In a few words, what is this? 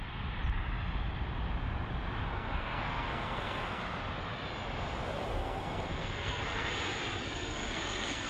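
turboprop aircraft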